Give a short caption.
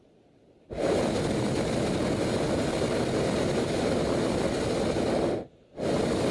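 Hot air balloon's propane burner firing in two blasts.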